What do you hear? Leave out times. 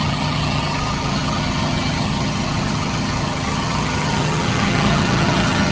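Hisaki LP6500B generator's 420cc single-cylinder four-stroke OHV engine running steadily just after starting.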